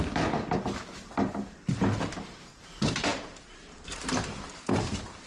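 A door being handled: about six sharp knocks and thuds at irregular spacing, each dying away quickly.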